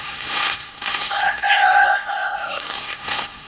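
A rooster crowing once, faint, a call of about a second in two parts. A sharp click comes just before it.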